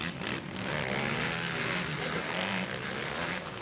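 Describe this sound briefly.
Several racing quad bikes running on a dirt track, their engines revving up and down and overlapping in a continuous drone.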